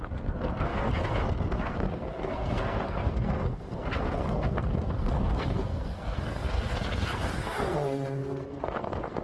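Vauxhall Astra hatchback's engine driven hard around the circuit, coming close and then accelerating out of a corner, its note rising clearly about seven and a half seconds in. Heavy wind buffets the microphone throughout.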